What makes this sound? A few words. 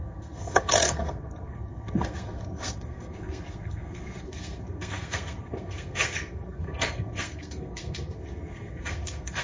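ratchet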